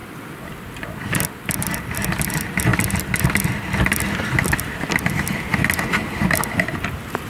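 Horses close up, making a run of irregular crackles, crunches and clicks that starts about a second in and is loudest near six seconds.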